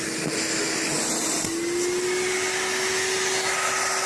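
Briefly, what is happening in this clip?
Vacuum cleaner motor running steadily with a held hum.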